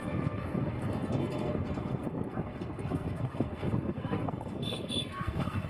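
Riding inside a moving auto-rickshaw: its engine runs steadily under constant road and wind rumble.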